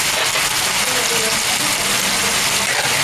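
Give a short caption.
Prawns frying in oil in a nonstick pan: a steady sizzle.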